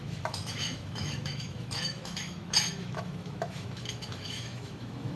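Several cats and kittens eating rice from a shallow bowl: an irregular run of small clicks and smacks from chewing and from mouths knocking against the bowl, over a low steady hum.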